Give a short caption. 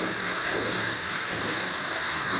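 Marinated sardines shallow-frying in oil on a tawa, with a steady sizzle.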